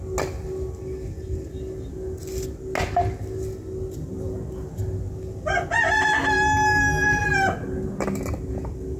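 A rooster crowing once, a single call of about two seconds that starts about five seconds in and is the loudest sound. Around it come a few sharp clacks of bricks being handled, over a steady low hum.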